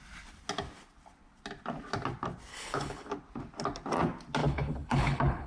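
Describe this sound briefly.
Plastic door trim panel clips of a Fiat Grande Punto being levered out of the door with pliers: an irregular run of sharp clicks and knocks as the pins pop free and the panel shifts.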